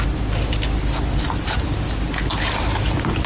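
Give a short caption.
Pink slime with crushed makeup mixed in being kneaded, folded and squeezed by hand.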